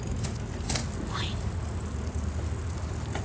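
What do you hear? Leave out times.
Steady low rumble of wind on the microphone and tyres rolling on pavement while cycling, with a few brief faint voices.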